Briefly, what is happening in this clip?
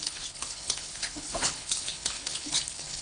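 Spiced masala with yogurt frying in a metal kadai, stirred and scraped with a metal spatula.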